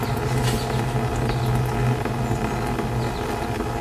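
Engine oil dripping from a leaking oil cooler line gasket on an LQ4 V8, a light irregular patter of drips over a steady low hum that fades out about three seconds in.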